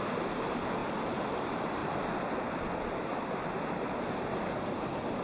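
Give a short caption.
Mountain stream flowing over rock, a steady rush of water.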